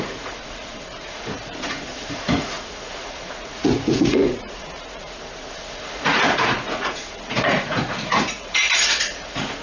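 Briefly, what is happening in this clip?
Metal kitchenware clinking and clattering as it is handled and lifted out of a low cupboard, with scattered knocks in between.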